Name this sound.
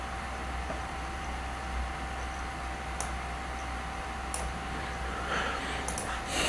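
computer mouse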